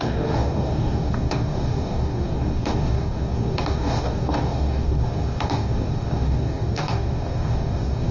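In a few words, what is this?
computer keyboard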